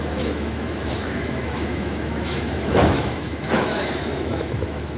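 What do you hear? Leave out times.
A train of LHB passenger coaches rolling slowly past along a platform.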